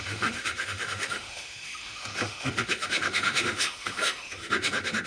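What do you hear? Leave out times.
Hand file rasping back and forth over the steel hinge of a folding shovel, filing away metal that had bent and burred at the joint.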